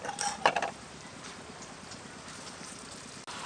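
Slices of beef frying in butter in a wide pan, sizzling steadily. There are a few sharp clicks of metal tongs against the pan in the first second.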